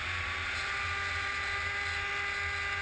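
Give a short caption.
Yamaha SXR 700's three-cylinder two-stroke snowmobile engine running steadily at cruising speed, heard from the rider's helmet.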